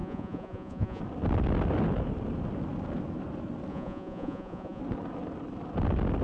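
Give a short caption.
Old wartime film soundtrack of anti-aircraft gunfire and explosions during an air raid: four sudden heavy blasts with continuous rumbling between them.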